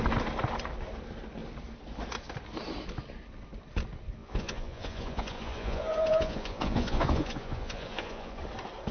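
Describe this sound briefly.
Mountain bike riding down a rough trail: tyres on dirt and rock with a steady clatter of knocks from the bike over rocks and roots.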